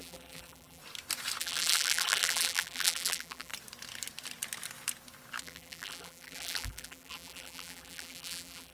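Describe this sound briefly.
Paper burger wrapper and paper napkin crinkling and rustling in the hands while a burger is eaten, with scattered small clicks.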